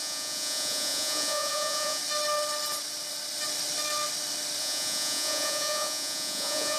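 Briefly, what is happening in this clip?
CNC router spindle running at high speed as its bit carves a relief pattern into wood: a steady high hiss and whine, with a pitched tone that keeps coming and going as the cut changes.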